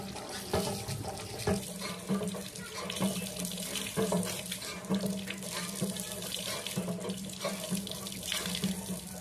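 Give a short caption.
Water running and splashing, as in washing under a flow of water, with many small irregular splashes over a steady rush.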